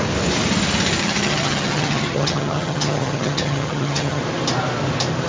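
Steady low hum under a constant background din, with a few light clicks near the middle.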